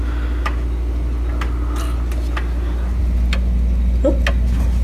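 Grandfather clock movement ticking, about once a second, with a short mechanical clunk about four seconds in.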